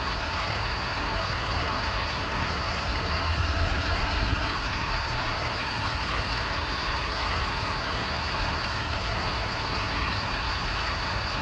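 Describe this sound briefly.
Engine of a 2005 Sterling Acterra dump truck starting.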